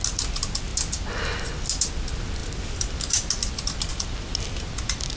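Computer keyboard typing: faint key clicks at an uneven pace, with a quicker run of keystrokes about three seconds in.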